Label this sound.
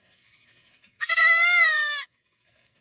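goat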